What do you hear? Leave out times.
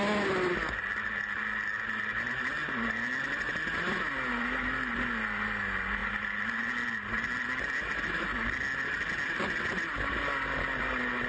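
Dirt bike engine running under the rider, its pitch rising and falling as the throttle is worked.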